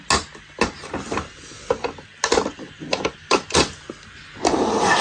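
Hard plastic clicks and knocks as a G-scale Troublesome Truck toy wagon is handled and set onto the rails, then about a second of scraping rustle near the end.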